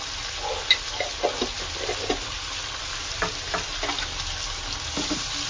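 Tomato pieces and red chillies frying in oil in a non-stick pan, a steady sizzle with small pops and crackles here and there.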